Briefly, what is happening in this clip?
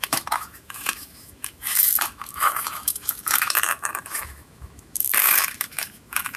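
Plastic surprise eggs and small plastic toy pieces being handled and opened by hand in a plastic bucket: irregular bursts of crackling, scraping and rubbing plastic, with pauses between them.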